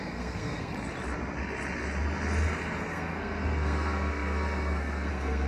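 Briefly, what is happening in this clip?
Skid-steer loader engine running steadily as the machine drives and works sand.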